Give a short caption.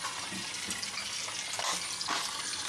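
Steady churning and splashing of water from a small battery-powered toy speedboat's propeller as it runs around a water-filled plastic track. A few sharp clicks stand out over it.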